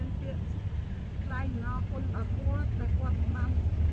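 A steady low engine rumble, as of a vehicle idling, with a woman talking over it.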